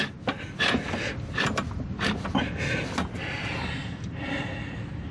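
Metal alignment tool clinking and knocking against the engine and transmission case as it is fitted over the alignment posts: a run of irregular knocks for about three seconds, then only a steady low hiss.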